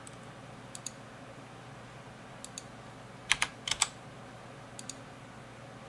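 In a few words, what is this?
keyboard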